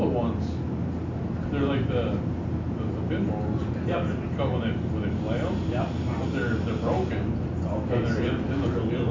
Bass Lake Cheese Factory - Lunch at the Bass Lake Cheese Factory
The sounds of eating lunch inside the Bass Lake Cheese Factory
Wisconsin, United States, March 2022